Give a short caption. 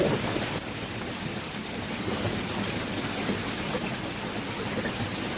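Steady rain falling, an even hiss, with scattered short clicks and knocks.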